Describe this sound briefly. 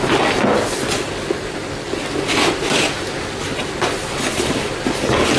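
A cardboard graphics-card box being handled and opened: its printed outer sleeve scraping as it slides off the plain inner box, with scattered taps and knocks.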